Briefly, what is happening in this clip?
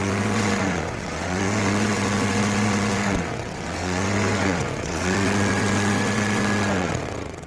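2002 Briggs & Stratton 450 series single-cylinder lawn mower engine, its compression raised to about 210 psi, running with the engine speed repeatedly dropping and climbing back.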